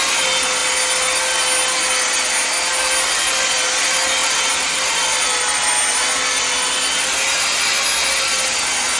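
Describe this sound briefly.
Electric polisher with a 1000-grit sanding disc running steadily against a faux-marble wall coating: a steady motor whine over the hiss of fine sanding, at the polishing stage that brings up a mirror gloss.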